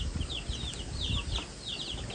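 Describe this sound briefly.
Birds chirping.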